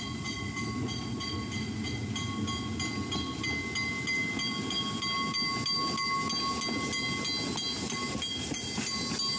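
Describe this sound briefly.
Narrow-gauge steam locomotive 99 516 working toward the listener with its train, its sound growing steadily louder as it nears.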